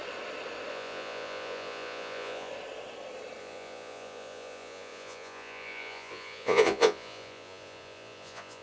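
Steady airflow hiss of an SMD rework station's hot air gun, fading about three seconds in. A brief loud clatter of knocks follows about seven seconds in, from tools being handled.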